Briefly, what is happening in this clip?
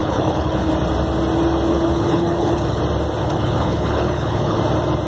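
Single-deck bus's diesel engine running with road noise, heard from inside the passenger saloon as the bus drives along.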